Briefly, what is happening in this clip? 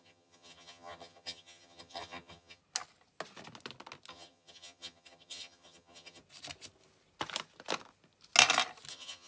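Small sheet of thin paper being folded and creased by hand.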